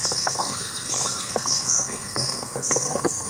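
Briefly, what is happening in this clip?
Garden ambience: insects trilling steadily at a high pitch.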